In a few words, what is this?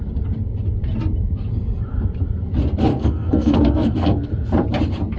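fuel tank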